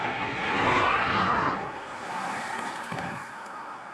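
A car passing at speed, its tyre and road noise swelling about a second in, then fading away.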